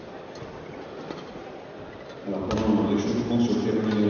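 Badminton rackets striking a shuttlecock, a few sharp clicks in a large reverberant hall, the loudest about two and a half seconds in. From about two and a half seconds in, a louder voice echoes through the hall over them.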